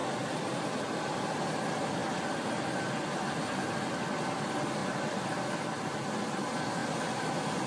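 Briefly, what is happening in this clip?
Single-engine light aircraft's engine and propeller running steadily in flight, heard inside the cockpit as a loud, unchanging drone.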